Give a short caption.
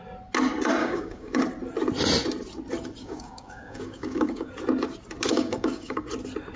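A screwdriver works on a generator's terminal studs inside a steel terminal box while the coil leads and their lugs are handled. There are irregular metallic clicks, knocks and scrapes.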